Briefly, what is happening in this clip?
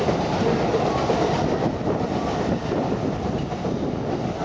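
A JR East E233-series and E231-series mixed commuter train running along the platform as it slows to stop, with a steady rumble and wheel clatter.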